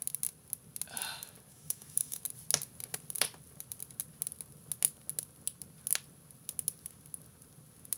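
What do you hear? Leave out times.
Wood fire crackling in a wood stove with the door open, kindling and split wood popping and snapping irregularly over a steady low hum.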